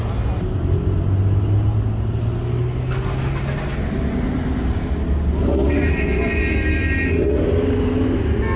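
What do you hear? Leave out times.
City street traffic with a steady low hum of running and idling car engines.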